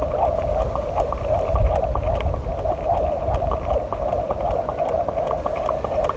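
Jump rope skipping: the rope whirring round and slapping the pavement in a steady rhythm of about two turns a second, with small clicks from the rope and feet, stopping shortly before the end.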